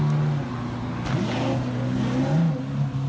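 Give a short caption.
Lamborghini Aventador SVJ's 6.5-litre V12 through an aftermarket Ryft exhaust, idling loudly with repeated short throttle blips.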